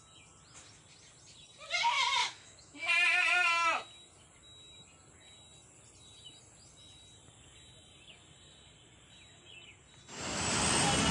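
A goat bleats twice, a short falling call and then a longer, wavering one. Near the end a bus passes close, its engine and road noise rising and staying loud.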